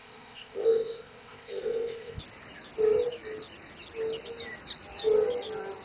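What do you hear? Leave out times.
A chorus of European fire-bellied toads calling from a pond.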